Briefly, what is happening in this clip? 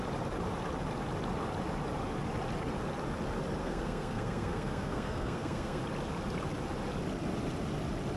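Mountain headwater stream running steadily over rocks, its water still high after heavy rain.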